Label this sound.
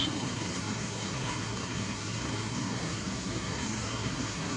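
vehicle engine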